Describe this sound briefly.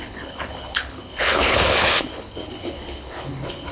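Close-up eating sounds: a man chewing a mouthful of rice and pork curry, with soft clicks and smacks as his fingers squish and mix rice and curry on the plate.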